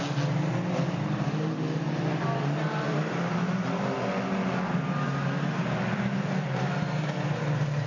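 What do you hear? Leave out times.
Several banger racing cars' engines running hard around the oval. Their overlapping engine notes keep rising and falling as the cars accelerate and ease off.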